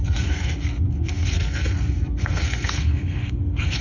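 Cardstock rustling and rubbing under the hands in several bursts as the card is pressed and handled, with a light tap about two and a half seconds in.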